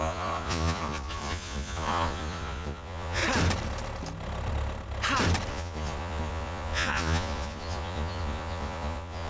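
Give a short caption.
Tractor engine idling with a low, steady hum.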